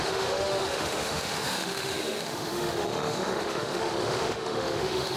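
Vintage racing motorcycles running around an oval track: a steady engine drone whose pitch drifts slowly up and down as the bikes circulate.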